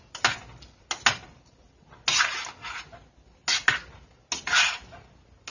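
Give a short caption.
Rotini pasta being stirred in a stainless steel saucepan: irregular scrapes and clinks of the utensil against the metal pot.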